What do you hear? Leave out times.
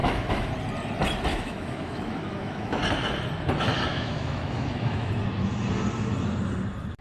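Hankai Tramway Mo 501-class street tram No. 502, built by Teikoku Sharyo in 1957, running along street track with a steady low rumble.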